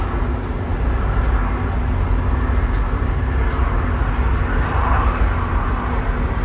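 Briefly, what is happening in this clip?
Steady low rumble of strong wind on the microphone.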